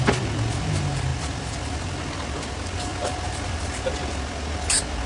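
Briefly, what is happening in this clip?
Steady low machine hum.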